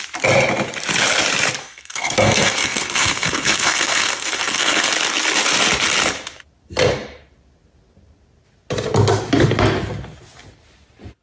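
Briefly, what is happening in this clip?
Crinkling and crunching in several short stretches cut apart by silences.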